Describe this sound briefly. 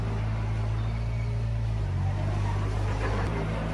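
Komatsu D20P bulldozer's diesel engine running steadily under work.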